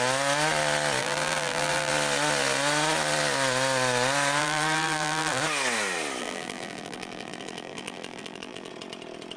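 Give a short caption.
Two-stroke chainsaw revving up and down again and again.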